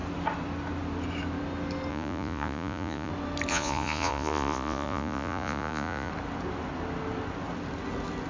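Non-alcoholic beer being poured into a glass, the liquid splashing and filling it.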